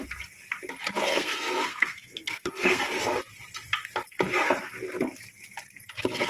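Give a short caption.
A slotted metal spoon stirring and scraping thick mutton masala in a metal pot, with rasping scrapes and clinks of metal on metal, as chilli powder, coriander powder and salt are mixed in.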